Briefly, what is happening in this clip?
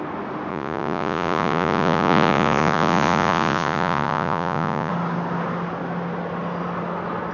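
Suzuki Swift Sport's turbocharged four-cylinder engine running hard at full throttle with an upgraded turbo, heard from inside the cabin as a steady engine note.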